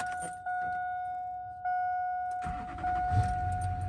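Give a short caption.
A truck door unlatching and a repeating chime pinging.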